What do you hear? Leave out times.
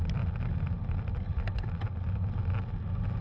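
Wind and road rumble on an action camera's microphone while riding a bicycle: a steady, loud low rumble with scattered clicks and rattles.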